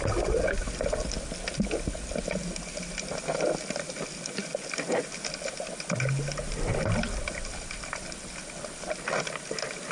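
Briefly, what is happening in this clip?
Underwater sound from an action camera in its waterproof housing: muffled water noise and low rumble, with scattered clicks and knocks.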